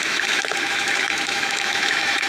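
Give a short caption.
Underwater reef ambience picked up by a submerged camera: a steady hiss with many sharp clicks and crackles, and a faint hum that comes and goes.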